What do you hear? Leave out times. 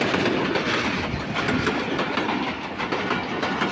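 Diesel-hauled passenger train passing close by at speed.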